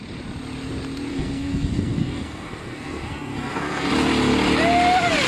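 Motorcycle engine running as the bike rides up a gravel road towards the listener, growing louder in the last couple of seconds, with a short drop in pitch near the end as it draws level.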